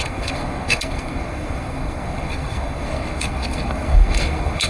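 Flathead screwdriver prying at the metal casing of a 9-volt battery: a few scattered, sharp metallic clicks and scrapes, the loudest near the end.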